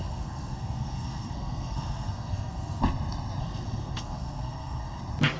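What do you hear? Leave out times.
Outdoor ambience dominated by a steady low rumble.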